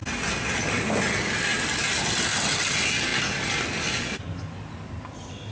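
Outdoor street noise: a loud, even hiss that swells and then fades, cut off abruptly about four and a half seconds in, leaving quieter outdoor ambience.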